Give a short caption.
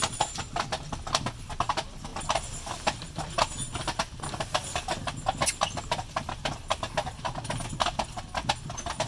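A pair of carriage horses' hooves clip-clopping on a paved road in a steady, quick, overlapping rhythm.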